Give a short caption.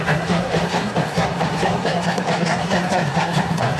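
Steam locomotive hauling a heavy freight train.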